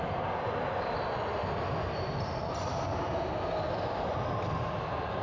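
Indoor team ball game: a ball thudding now and then, over background voices and shoe noise echoing in a large gym.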